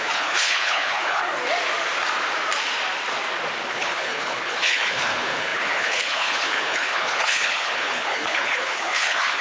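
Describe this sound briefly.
Ice hockey play on a rink: skate blades scraping and carving the ice and sticks clacking on the puck.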